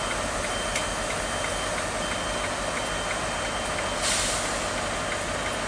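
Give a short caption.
Class 158 diesel multiple unit running slowly into the platform with a steady engine drone.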